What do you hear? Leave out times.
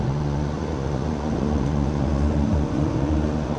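City bus under way, with steady engine and road noise heard from the passenger cabin.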